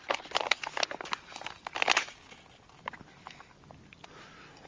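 Close-up crunching and crinkling as food is handled and eaten: dense bursts of crackly clicks in the first second and a half and again around two seconds in, then a few scattered clicks.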